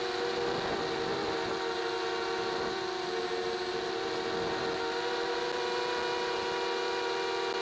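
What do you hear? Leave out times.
Mini quadcopter's electric motors and propellers whining steadily in flight.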